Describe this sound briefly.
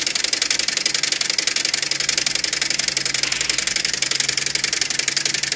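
Dozens of small Axicom signal relays on a single-board relay computer switching as it runs a program at high clock speed, making fast, continuous clicking with no pauses.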